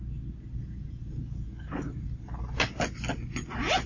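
Laptop keyboard being typed on: a quick, uneven run of clicks in the second half, over a steady low room hum.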